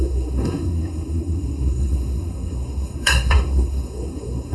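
Metal utensil clinking against an aluminium pressure cooker pot as boiled cassava is lifted out: a light knock, one sharp clink about three seconds in, and another light knock near the end.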